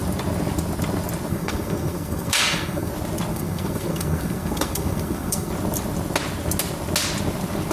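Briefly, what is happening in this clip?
Wood fire on a fireplace grate crackling.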